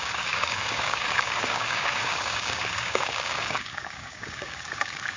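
Fresh mint leaves deep-frying in hot oil in a kadai: a dense, steady sizzle and bubbling. About four seconds in it turns quieter, leaving scattered crackles and pops.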